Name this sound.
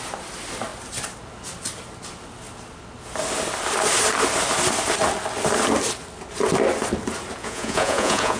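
sewing machine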